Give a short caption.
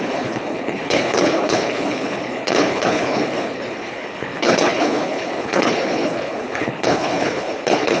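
Many fireworks going off at once.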